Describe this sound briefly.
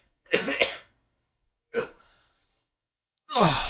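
A man gagging and retching with a finger pushed down his throat.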